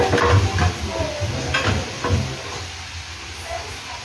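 A quick run of clicks and knocks in the first couple of seconds, the loudest about half a second in, then only faint background noise.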